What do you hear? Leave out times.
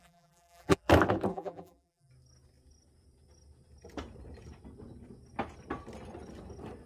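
A small Peteler two-foot-gauge gravel dump car being tipped by hand: a sharp clank of iron.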